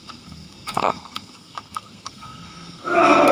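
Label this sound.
myna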